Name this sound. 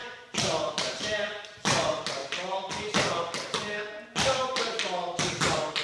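tap shoes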